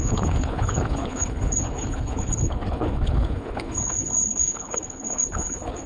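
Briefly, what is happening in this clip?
Mountain bike descending a loose dirt and gravel trail: a continuous rumble of tyres and rattling bike with wind buffeting the microphone.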